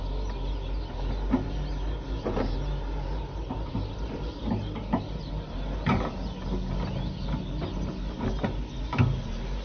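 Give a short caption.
Hyundai crawler excavator's diesel engine running steadily under working load.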